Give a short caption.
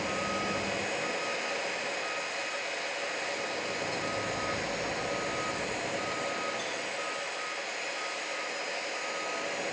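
Diesel engines of a Cat hydraulic excavator and an articulated dump truck running steadily.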